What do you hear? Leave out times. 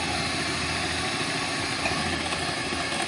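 Electric hand mixer running steadily, its two beaters whirring through a thick butter-and-sugar batter in a glass bowl as eggs are beaten in one at a time.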